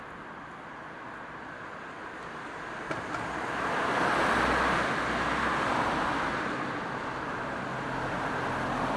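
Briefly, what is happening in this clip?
Street traffic: several cars pass one after another, each rising and fading.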